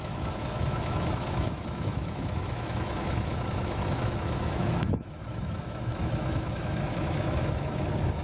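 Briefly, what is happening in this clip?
Engines of cars and lorries idling in a stopped queue of traffic, under a dense rumbling noise of blizzard wind on the microphone.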